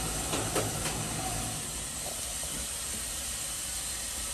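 Steady, even hiss of an open restaurant kitchen at work, with a few faint clicks in the first second.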